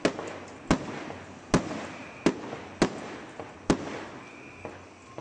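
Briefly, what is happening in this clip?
Aerial firework shells bursting in a rapid, unbroken barrage.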